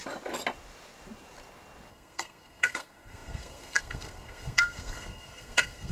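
A metal spoon clinking against an enamel bowl as a chopped salad is tossed: scattered sharp clinks, several with a short ring, and soft rustling of the leaves from about halfway.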